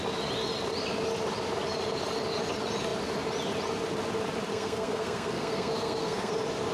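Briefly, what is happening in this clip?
Outdoor countryside ambience: small birds giving short, high chirps again and again over a steady low background hum.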